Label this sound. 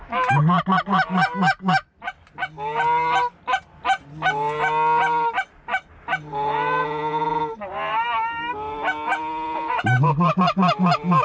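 goose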